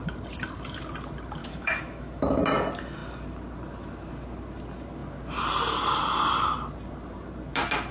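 Liquor trickling from a bottle into a small glass, then the bottle knocking onto a stone countertop about two and a half seconds in. A second of hissing noise about five and a half seconds in, and a few light glass clicks near the end.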